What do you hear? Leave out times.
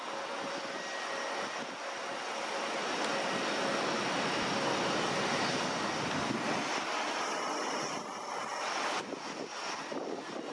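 Etihad Boeing 777-300ER's GE90 jet engines during landing, the noise building and holding at its loudest as the airliner rolls out on the runway.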